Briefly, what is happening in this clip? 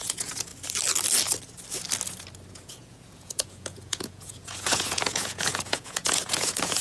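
Thin packaging wrap crinkling and tearing in irregular strokes as a pair of AirPods Max headphones is handled and unwrapped.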